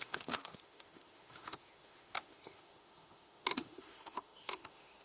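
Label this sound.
twigs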